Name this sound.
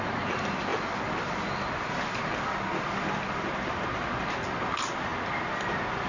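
crackers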